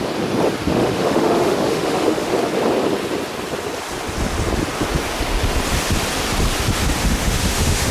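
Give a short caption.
Ocean surf breaking and washing over a rocky shore, with gusts of wind buffeting the microphone in low, uneven rumbles.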